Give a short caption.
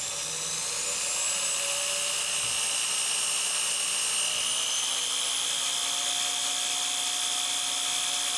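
Corded Makita half-inch-chuck drill with a small pilot bit drilling into the thin sheet-steel floor of a pickup bed.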